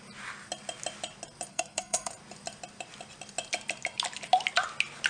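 Stainless wire balloon whisk beating raw eggs in a glass mixing bowl, its wires clicking against the glass in a quick, even rhythm of about six strokes a second, starting about half a second in.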